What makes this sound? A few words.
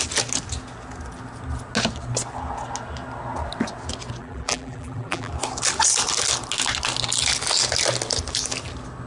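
card pack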